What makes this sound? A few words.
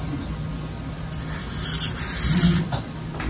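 marker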